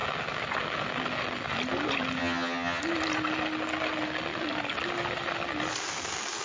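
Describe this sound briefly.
Heavy rain falling on a pond, a steady hiss.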